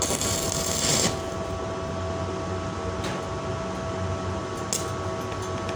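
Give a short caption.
Stick arc welding steel strips of a hexagonal paving-block mould.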